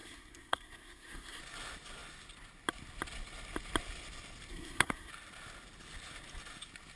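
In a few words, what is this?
skis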